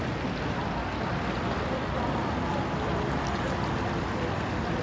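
Steady outdoor ambience: a constant, even rushing noise with faint scattered voices in the distance.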